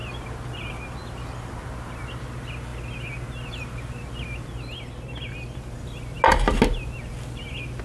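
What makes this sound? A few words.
pot lid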